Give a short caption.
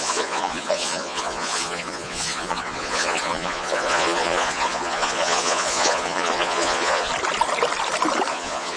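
Steady rushing and burbling of a river's flowing water.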